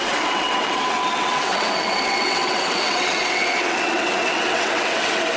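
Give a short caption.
Loud, continuous subway train noise in a station: rumbling and rattling from a train on the far tracks.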